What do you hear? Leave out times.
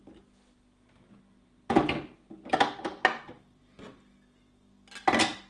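Plastic parts of a juicer being handled and fitted together on a wooden table: irregular clatter, knocks and clicks in about six short bunches with quiet gaps between.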